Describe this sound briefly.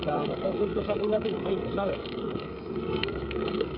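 Steady, muffled rush of wind and tyre noise picked up by a camera mounted on a mountain bike riding along a paved road, with short faint snatches of voice here and there.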